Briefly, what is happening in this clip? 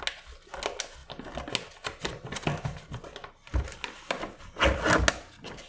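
Scattered light taps and crinkles of gloved hands handling a sealed plastic food tray.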